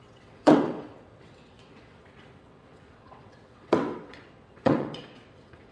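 Three sharp knocks of things set down hard on a table, each followed by a short echo: one about a second in, then two close together around four and five seconds in.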